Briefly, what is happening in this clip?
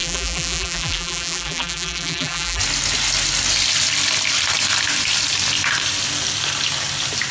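Masala-marinated seer fish (ayakoora) steaks sizzling in hot oil in a frying pan, with a steady hiss that swells each time another piece is laid into the oil.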